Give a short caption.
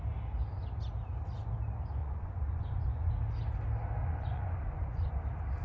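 Outdoor ambience: a steady low rumble with birds chirping over it in short, repeated calls.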